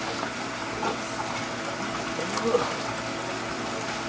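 Steady hum and running water of a store's aquarium rack filtration system.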